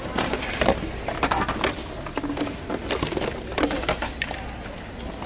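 Plastic thermos flasks, jugs and shoes in a heap of discarded household goods being shifted and handled: irregular clattering knocks and rustling.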